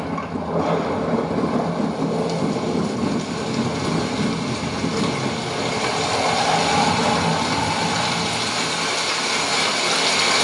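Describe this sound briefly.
An LG OLED55C9PLA television's built-in speakers playing a nature demo soundtrack of wind and storm rumble, picked up through the room. A dense, steady rushing with no break.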